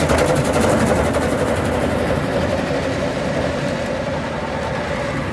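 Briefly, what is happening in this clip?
Ford Ranger's engine held at high revs in a burnout, its rear tyre spinning in smoke.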